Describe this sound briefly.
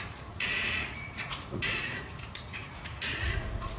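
Scattered clicks, taps and knocks of hands and tools working at an open crypt.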